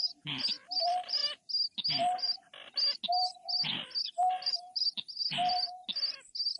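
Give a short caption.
Recorded calls of greater painted-snipe and a rail playing together as a bird-lure track.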